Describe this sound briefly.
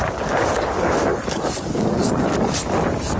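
Strong wind buffeting an unshielded camera microphone: a loud, uneven rumbling roar that rises and falls with the gusts.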